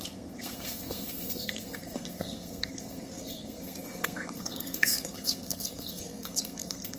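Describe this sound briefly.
Chihuahua licking and chewing watermelon: faint wet clicks and smacks, a few sharper, over a steady low hum. Faint short high chirps repeat in the background.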